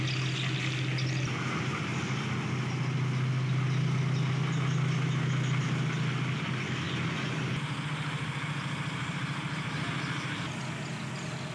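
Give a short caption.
Drum concrete mixer running steadily: a constant engine hum with the rough churn of the turning drum.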